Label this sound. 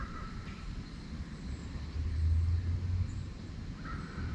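crow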